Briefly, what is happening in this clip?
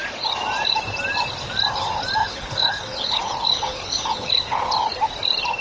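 A dense chorus of calling animals. Several different calls repeat and overlap.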